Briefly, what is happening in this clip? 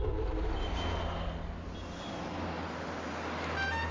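Road traffic ambience over a steady low hum.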